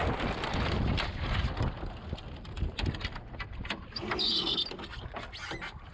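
Small homemade wooden sailboat under sail in a gusty breeze: wind buffeting the microphone and water rushing along the hull, with frequent clicks and knocks from the boat's rigging and fittings. A short, higher-pitched squeak comes about four seconds in.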